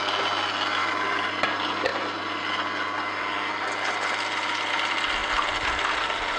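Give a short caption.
Angel twin-gear and Hurom vertical slow juicers running as carrots are fed in and crushed.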